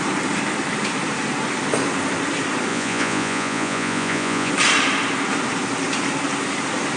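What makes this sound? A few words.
slotter machine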